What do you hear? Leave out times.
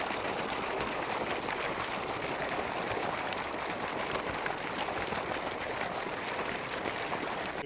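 Water gushing from a stocking truck's discharge pipe and splashing into a pond.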